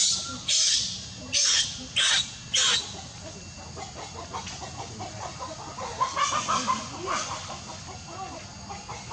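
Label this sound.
animal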